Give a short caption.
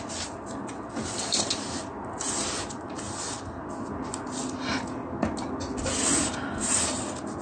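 Scratchy rubbing of an abrasive being worked over the edge of a leather panel.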